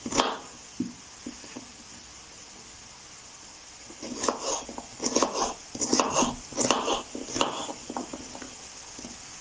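Knife chopping raw potato into small cubes on a cutting board: two knocks at the start, then a run of quick knocks from about four to eight and a half seconds in.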